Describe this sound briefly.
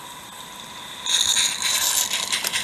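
Accucraft Ruby live steam locomotive running, heard from close behind its tender.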